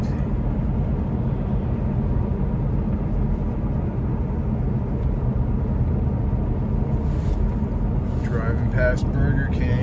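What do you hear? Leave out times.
Steady road and engine rumble heard inside a moving car's cabin.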